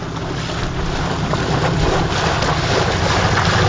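A boat engine running steadily with a low hum, with wind on the microphone and water washing around the hull.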